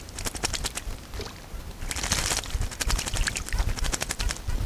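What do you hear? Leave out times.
Small songbird bathing in a shallow puddle.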